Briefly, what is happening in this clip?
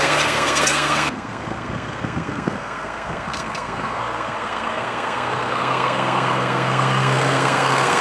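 New Holland TM130 tractor's diesel engine working hard under the load of a Kverneland reversible plough, a steady drone with a whine.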